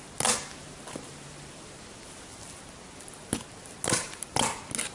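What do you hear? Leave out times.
Thick cookie dough slime being poked, pressed and stretched by fingers, giving sharp sticky clicks and pops.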